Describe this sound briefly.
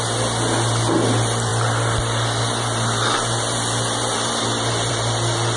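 Steady background hum and hiss.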